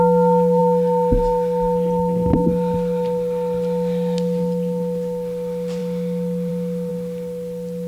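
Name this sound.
bowl bell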